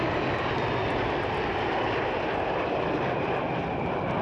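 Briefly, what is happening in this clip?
A formation of Aermacchi MB-339 PAN jet trainers passing overhead: the steady rushing noise of their turbojets, with a high whine that slowly falls in pitch as they go by.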